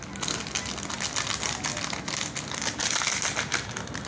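A small plastic Cadbury Gems sweet packet crinkling as it is handled and torn open: a dense run of crackles, loudest about three seconds in.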